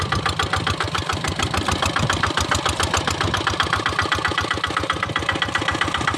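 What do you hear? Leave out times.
Kubota RD65 DI-1S single-cylinder diesel engine of a Quick Impala hand tractor running with a rapid, even chugging as the tractor works through a muddy rice paddy.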